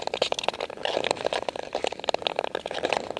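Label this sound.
ice skates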